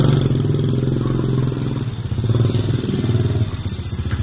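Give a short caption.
A small engine, motorcycle-like, running steadily with a pulsing low note that swells and eases in several surges.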